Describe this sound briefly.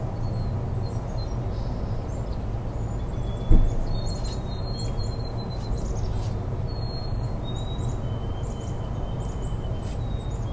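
Steady low background noise, with faint, short bird chirps scattered through it.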